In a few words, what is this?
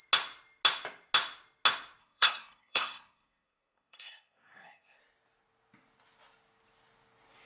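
hammer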